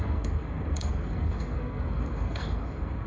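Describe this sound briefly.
Small brass padlock being handled with its key: a few sharp metallic clicks as the key goes into the keyway and is worked, over a steady low rumble.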